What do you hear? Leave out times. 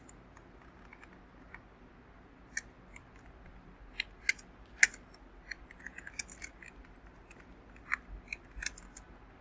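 Keystrokes on a computer keyboard: irregular single clicks and short quick runs of typing, with pauses between them.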